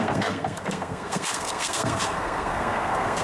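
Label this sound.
plow wing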